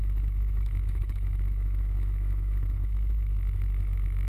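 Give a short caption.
Suzuki Burgman 650 scooter's parallel-twin engine running while riding at street speed, under a steady deep rumble of wind on the scooter-mounted camera's microphone.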